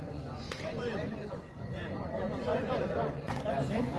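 Low murmur of spectators' voices, then a single sharp slap of a hand striking a volleyball about three and a half seconds in, a serve putting the ball in play.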